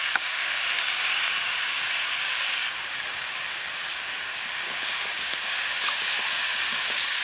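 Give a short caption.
Snake meat and aromatics sizzling in a hot steel wok.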